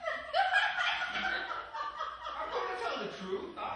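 A person laughing and chuckling without words.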